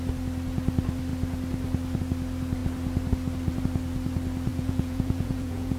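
Steady low electrical hum on the recording, with a fast, irregular crackle of faint low clicks.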